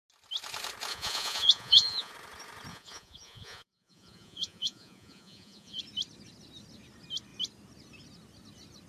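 Rain quail calling: short, sharp, upward-flicking notes given in pairs, a pair about every one and a half seconds. A loud rushing noise lies under the first few notes and cuts off suddenly about three and a half seconds in.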